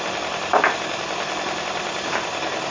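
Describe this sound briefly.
Stuart 7A model steam plant running on steam: a steady hiss and mechanical clatter from the engine.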